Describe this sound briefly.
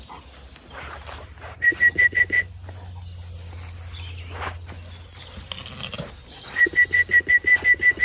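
Mouth calls to coax a ewe and lamb along: four quick tongue clicks.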